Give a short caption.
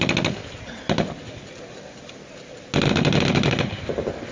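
Automatic gunfire in a firefight.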